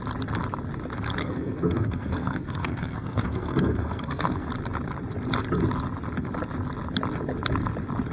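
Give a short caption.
Dishwasher wash cycle heard from inside the tub: water jets from the spray arms spraying and splashing over the dishes, a steady rush with a constant patter of droplets striking close by.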